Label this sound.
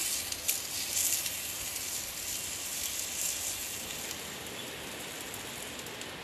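cooking fire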